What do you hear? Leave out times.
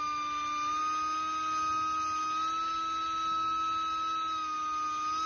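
Central Pneumatic composite air die grinder (Harbor Freight item 68831) running free with a steady high whine. Its pitch steps slightly up and down as the speed-control dial is clicked through its detents.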